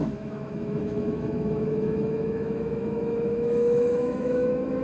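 Electric train traction motor whine, heard inside the carriage, rising slowly in pitch as the train accelerates. Right at the start the pitch jumps sharply up and falls back, with a brief dip in loudness: the driving wheels slipping on the wet rail and the traction control cutting back.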